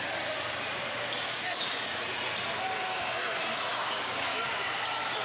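Futsal game on a wooden gym court: many voices of players and spectators calling out in an echoing hall, with the ball being kicked and shoes squeaking on the floor a few times.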